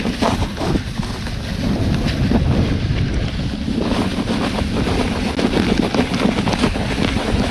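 Wind buffeting the microphone of a moving camera: a steady low rumble with irregular crackles over it.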